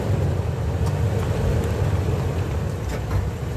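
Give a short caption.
Toyota 4Runner's 4.0-litre V6 running at low revs as the SUV crawls over a dirt trail in four-wheel-drive low, with scattered short clicks.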